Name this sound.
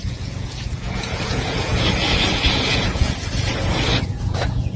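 garden hose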